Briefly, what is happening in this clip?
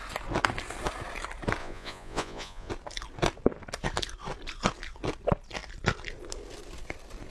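Close-miked crunching and chewing of mouthfuls of frozen shaved ice: a dense, continuous crackle of ice crystals breaking between the teeth.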